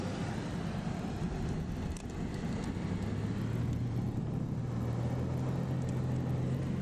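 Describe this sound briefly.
Steady engine and road noise of a van driving on a highway, heard from inside the cabin.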